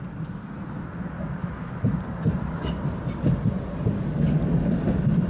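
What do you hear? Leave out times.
A tram running on its rails.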